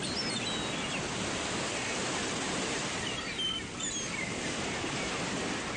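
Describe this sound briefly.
Beach ambience: a steady wash of ocean surf, with a few short, high bird calls scattered through it.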